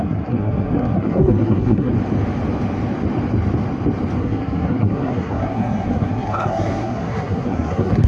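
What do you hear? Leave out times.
Electric commuter train running at speed, heard from inside the passenger car as a steady rumble.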